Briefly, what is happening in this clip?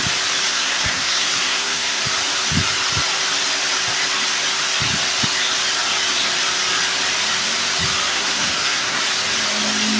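Steady low hiss of room noise.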